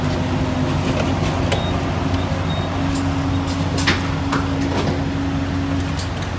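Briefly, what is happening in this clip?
Semi-truck diesel engine idling steadily.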